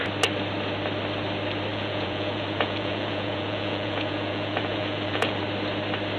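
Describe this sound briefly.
Farm machine working in a field: its engine runs steadily with a steady hum, while its moving parts give scattered clicks and rattles.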